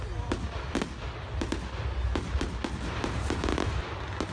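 Fireworks bursting overhead: a rapid, irregular run of about a dozen sharp bangs and cracks, some in quick clusters, over a low background rumble.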